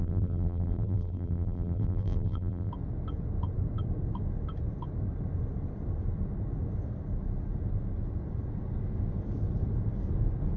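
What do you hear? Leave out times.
Car driving on a road: a steady low rumble of engine and tyre noise.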